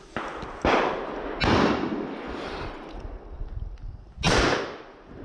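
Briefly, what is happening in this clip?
Shotgun shots from an IZh-27 over-under fired up into the trees at wood pigeons.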